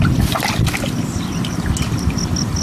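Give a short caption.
Hands squelching and sloshing through shallow muddy water.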